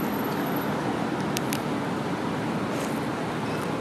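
Steady hum of distant city street traffic, with a few faint clicks about one and a half seconds in.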